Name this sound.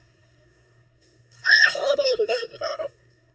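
child laughter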